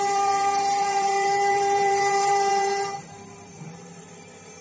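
ELE1515 CNC router spindle whining at a steady high pitch as its bit mills a circular cut through a wooden board. About three seconds in, the bit lifts out of the wood and the sound drops to the much quieter whine of the spindle spinning free.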